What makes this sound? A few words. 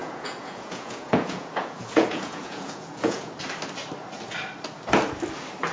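footsteps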